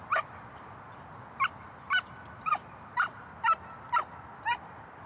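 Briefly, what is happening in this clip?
Belgian Malinois puppy barking at a decoy during bite-work training: about fifteen short, sharp, high-pitched single barks. They start with one bark.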